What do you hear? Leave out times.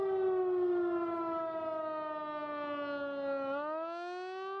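Federal Signal 508-128 dual-tone rotating electromechanical warning siren sounding the Attack signal.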